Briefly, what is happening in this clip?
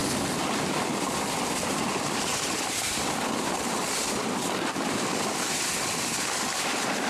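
Steady, loud rushing wind on the microphone mixed with the grainy scrape of riding over hard-packed, icy snow while moving downhill.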